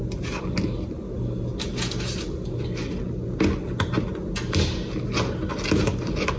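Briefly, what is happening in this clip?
Scattered light clicks and taps of French toast pieces and a fork against a plate during plating, with a couple of short rustles and a low steady hum underneath.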